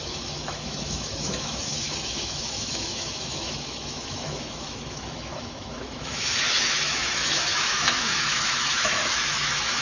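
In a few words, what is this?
frying pan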